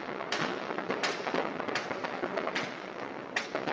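Fireworks and firecrackers going off all over a city: a constant background crackle with sharp separate bangs about two or three times a second.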